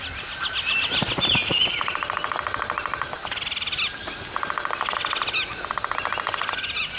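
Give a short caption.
Yellow-tufted woodpeckers calling to one another.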